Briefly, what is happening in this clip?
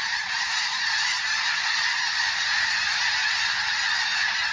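A large flock of snow geese calling together in a dense, continuous chorus of honks.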